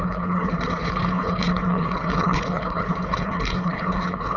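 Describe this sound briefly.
Riding noise of a bicycle picked up by a camera mounted on the bike: a steady hum and rattle with small knocks from bumps in the path. A higher buzzing layer comes and goes a few times.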